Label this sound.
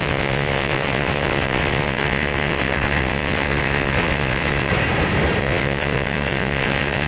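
freight train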